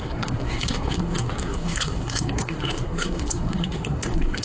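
Bubble gum being chewed close to the microphone: irregular wet smacks and clicks, about three a second, over a steady low hum.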